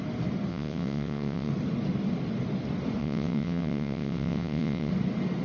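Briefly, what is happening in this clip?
SOB Traverso electric multiple unit (Stadler FLIRT) pulling out and rolling slowly past: a steady rumble of wheels and running gear on the track, with a thin steady high tone running above it.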